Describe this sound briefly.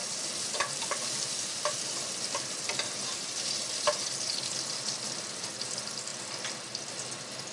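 Dried mushrooms and garlic cloves sizzling in hot oil in a non-stick pan, with a wooden spatula stirring and scraping against the pan now and then.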